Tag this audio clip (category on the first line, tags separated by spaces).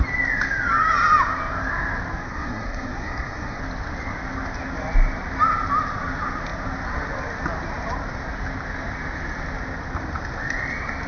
Soundscapes > Nature
modified-soundscape data-to-sound raspberry-pi natural-soundscape soundscape weather-data phenological-recording sound-installation Dendrophone nature field-recording artistic-intervention alice-holt-forest